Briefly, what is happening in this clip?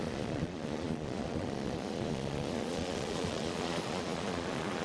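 Rough storm surf breaking and washing up a sandy beach, a dense steady rush of water with wind buffeting the microphone.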